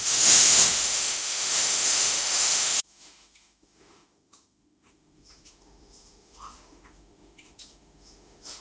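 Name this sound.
plastic wrap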